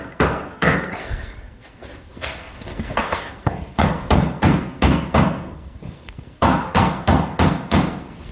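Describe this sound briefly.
Hand hammer repeatedly striking a metal tube laid on a sandbag, bending it into shape.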